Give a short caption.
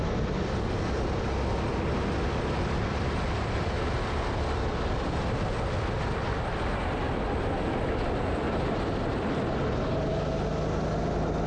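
Sodi RX-8 kart's 270cc four-stroke engine running on track.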